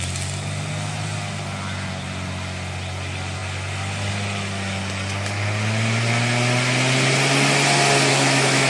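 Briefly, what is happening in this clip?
Single-engine Cessna's piston engine and propeller at takeoff power.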